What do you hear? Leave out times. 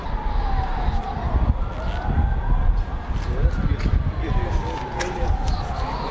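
Emergency siren wailing, rising and falling over and over, over loud outdoor street noise.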